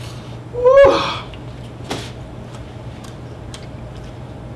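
A woman's short wordless vocal cry, rising in pitch, about a second in, then a sharp breathy huff a second later, as she reacts to the burn of very spicy chicken.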